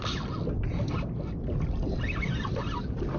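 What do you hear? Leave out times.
Wind and small waves slapping against a small boat's hull, with scattered short clicks and a few brief squeaks from the rod and reel while a fish is being played.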